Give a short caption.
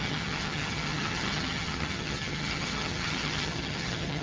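Hydroseeder's engine and slurry pump running steadily, a loud, even machine noise.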